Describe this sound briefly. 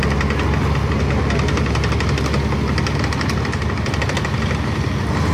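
FV180 Combat Engineer Tractor on the move: its diesel engine running under load and its steel tracks clattering steadily.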